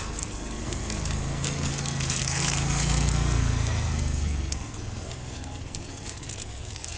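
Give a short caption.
Clear plastic toy bags crinkling and crackling as they are handled.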